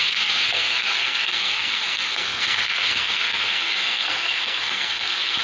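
Sliced onions sizzling in hot oil in a kadai, having just been tipped in. The hiss eases slowly, with small crackles and a light knock near the start.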